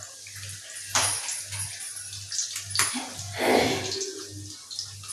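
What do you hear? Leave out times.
Urad dal fritters (bade) frying in hot oil in a kadai: a steady sizzle, with a few louder swells of crackling.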